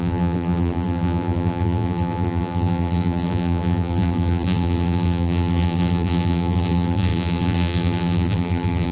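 Steady low hum and rumble of a supermarket's refrigerated cases and ventilation, with a faint steady whine over it. A few light clicks come as a plastic yogurt cup is lifted from a wire rack.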